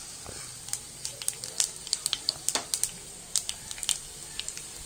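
Fennel seeds frying in hot oil: scattered, irregular sharp crackles and pops over a low hiss as the seeds start to brown.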